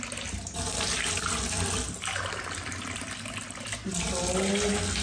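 Kitchen tap running into a glass mug held under it over a stainless-steel sink, water splashing and spilling over the rim. A short hum comes in about four seconds in.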